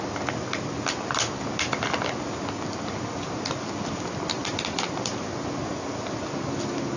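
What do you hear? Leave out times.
Plastic sachet crinkling as the sauce is squeezed out onto the noodles, with scattered light clicks and clinks of a metal spoon and fork against a glass plate.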